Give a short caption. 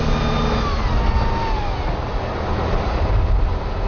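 Large diesel engine of an 8x8 off-road trial truck working hard under load as it crawls over rough dirt, its revs rising and falling with a whine that swings up and down in pitch.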